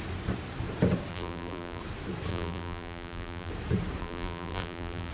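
Cloth towel pushed into and rubbed around the open cartridge housing of a single-lever mixer faucet to soak up the water left inside. Short rustles and a few dull bumps, the loudest about half a second in and again about three and a half seconds in.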